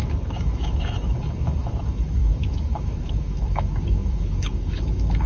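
Chewing tapioca boba pearls after a sip through a straw: many small, scattered wet mouth clicks over a low steady hum.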